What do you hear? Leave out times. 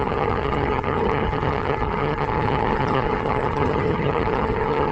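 Loaded touring bicycle rolling fast on asphalt: wind rushing over the microphone and tyre noise, with a steady whine that slowly rises in pitch.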